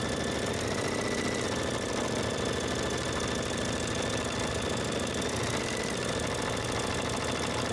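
Baby Lock embroidery machine stitching out a design: a steady, fast needle clatter over the motor's running, unbroken throughout.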